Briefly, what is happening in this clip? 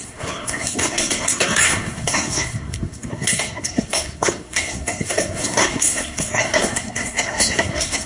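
Pomsky puppy lapping and splashing water in its water bowl.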